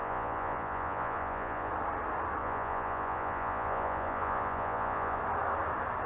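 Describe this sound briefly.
Visuo X809HW quadcopter's motors and propellers running in flight: a steady buzz with a thin high whine that rises and falls in pitch as the throttle changes, dipping sharply a few times.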